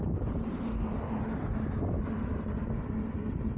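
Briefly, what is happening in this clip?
Wind buffeting the Insta360 One X2 camera's microphone while riding a bicycle along a road, a loud, steady rumble with a constant low hum underneath.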